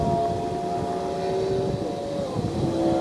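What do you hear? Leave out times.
An engine humming steadily, its pitch shifting a few times.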